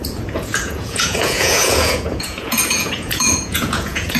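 Chopsticks clicking and scraping against ceramic bowls while noodles are eaten, with a sharp click about three and a half seconds in. A brief soft slurp of noodles comes about two seconds in.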